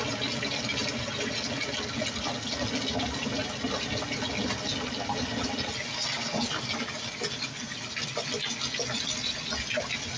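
Kitchen faucet running faintly into a sink full of wet wool as it fills with hot water. About halfway through, the pull-down spray head is drawn out, and the steady pour gives way to water spattering and dripping over the wool.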